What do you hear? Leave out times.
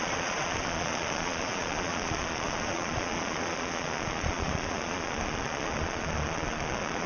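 Waterfall cascading down stepped rock ledges: a steady, unbroken rush of falling and splashing water.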